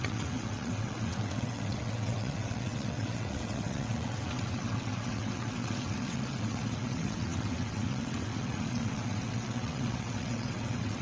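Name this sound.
motor hum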